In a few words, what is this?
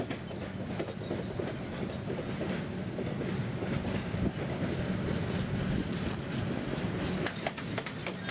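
freight train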